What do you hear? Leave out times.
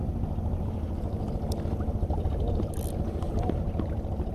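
Wind buffeting the microphone over choppy sea water, a steady low rumble.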